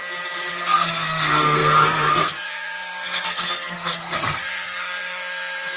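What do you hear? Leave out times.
Dremel oscillating multi-tool running with a steady buzz, its blade cutting through the solder tabs on a lithium battery pack's circuit board.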